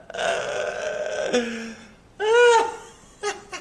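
A man laughing heartily: a long breathy laugh, then a short, loud cry that rises and falls in pitch about two and a half seconds in.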